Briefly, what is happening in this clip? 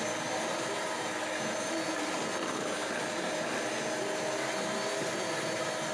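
Electric hand mixer running steadily with its beaters in chocolate cake batter, a constant motor whine over a whirring hum.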